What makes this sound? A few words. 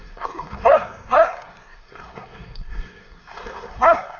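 dog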